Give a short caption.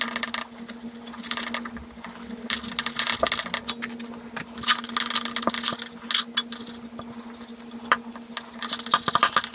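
A microfiber towel rubbing silver polishing compound across a silver plate, a continuous scuffing with irregular small clicks and ticks as the plate shifts under the hand.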